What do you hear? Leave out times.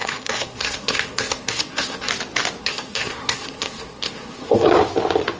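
A deck of tarot cards shuffled by hand.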